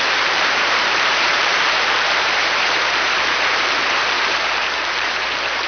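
Audience applauding steadily, easing off a little near the end.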